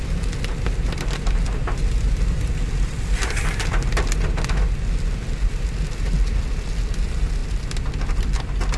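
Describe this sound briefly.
Rain pattering on a car's windshield and roof, heard from inside the cabin as many sharp drop ticks over the steady low rumble of the car driving on a wet road.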